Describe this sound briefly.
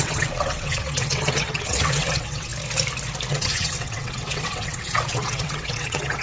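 Tap water running into a pot of rice in a stainless steel sink, with hands swishing and rubbing the rice in the water as it is washed. Occasional light knocks.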